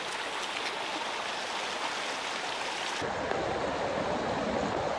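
Glacier-fed mountain stream rushing steadily over rocks. About three seconds in the sound changes abruptly to a fuller, deeper rush of water tumbling through a small rocky cascade.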